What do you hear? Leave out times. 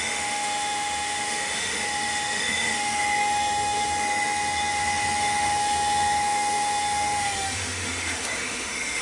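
5 HP maize cattle-feed grinder, driven by an electric motor through a belt, running with a steady high whine from its spinning rotor.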